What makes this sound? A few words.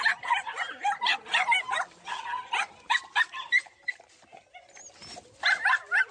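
dog eating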